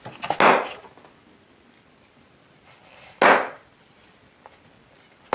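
Three sharp thwacks, each dying away quickly, spaced two to three seconds apart.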